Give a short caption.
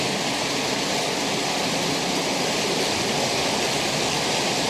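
OO gauge model trains running on the layout's track.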